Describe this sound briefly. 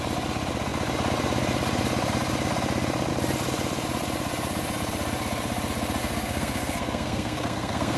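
Homemade band sawmill and its stationary engine running steadily while sawing teak.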